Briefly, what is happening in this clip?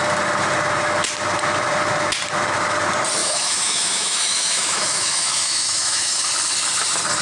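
Wood lathe spinning a wooden goblet while a hand-held turning tool scrapes the inside of the cup, a steady hissing scrape.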